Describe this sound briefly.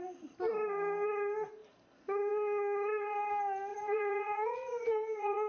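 A Xoloitzcuintli (Mexican hairless dog) howls in a string of about five drawn-out howls, each mostly held on one pitch.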